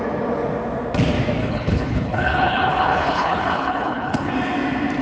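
Volleyball being struck during a rally: several sharp hits of the ball, the loudest near the end, with players' voices calling.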